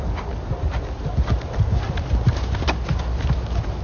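Hoofbeats of a ridden horse on a sand arena surface, irregular soft knocks over a low steady rumble.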